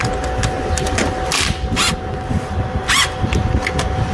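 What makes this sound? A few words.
hand tools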